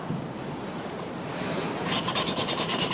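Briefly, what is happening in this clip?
A valve being lapped into its seat on a Volvo Penta MD2010 diesel cylinder head: a hand-spun lapping stick twists it back and forth on fine grinding paste.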